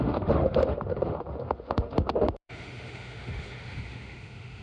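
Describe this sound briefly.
Tornado winds rushing over the microphone with many sharp knocks and clatters of flying debris.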